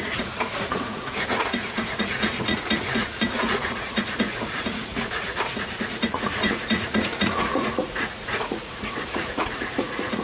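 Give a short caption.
Paper Mate Mirado Black Warrior #2/HB graphite pencil writing cursive on graph paper: a steady run of scratchy strokes of the lead on the page, with short pauses between words.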